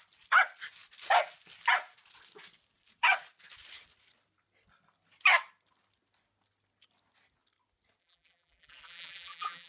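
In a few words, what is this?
dog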